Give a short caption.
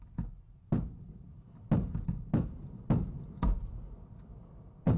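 Aerial firework shells launching and bursting close by: a run of sharp, irregular bangs, often in quick clusters with short gaps between, each trailing off in a rumbling echo.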